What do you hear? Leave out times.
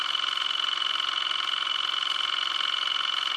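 Vintage toy steam engine with a small brass boiler running steadily under steam. Its piston and flywheel make a fast, even clatter with a steady high tone.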